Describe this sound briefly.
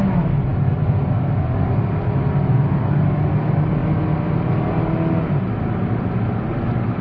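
A car being driven, heard from inside the cabin: steady engine and road rumble throughout.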